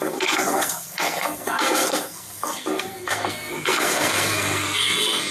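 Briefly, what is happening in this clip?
Wooden spatula scraping and knocking against an earthenware clay pot while it turns potatoes frying in oil, in a run of irregular scrapes and clacks.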